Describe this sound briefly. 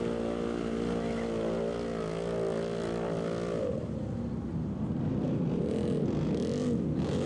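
Side-by-side UTV engines revving hard through a mud pit.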